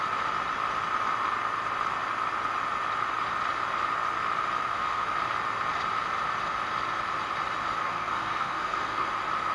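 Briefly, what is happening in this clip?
Genuine Buddy 125 scooter's single-cylinder four-stroke engine running steadily at cruising speed over a steady hiss of wind and road.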